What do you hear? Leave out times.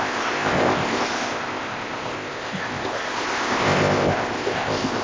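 Sea waves breaking and washing on the shore.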